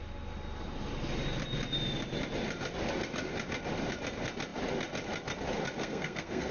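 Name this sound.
diesel locomotive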